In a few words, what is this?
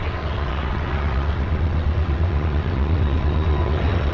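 diesel locomotive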